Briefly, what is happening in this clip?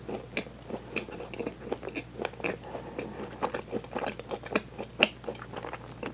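Close-miked biting and chewing of a flaky chocolate-coated pastry ring, its crisp chocolate shell and pastry layers crackling and crunching.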